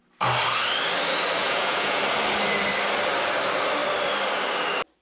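Electric miter saw starting up with a rising whine and running loud and steady while cutting a cedar 2x2 to length, then cutting off suddenly near the end.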